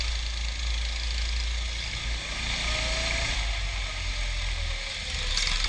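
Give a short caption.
Go-kart driven at speed, heard from an onboard camera: heavy wind rumble on the microphone, with the kart's motor pitch rising and falling through the corners.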